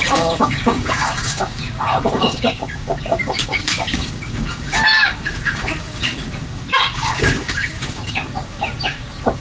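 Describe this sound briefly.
Domestic poultry calling off and on.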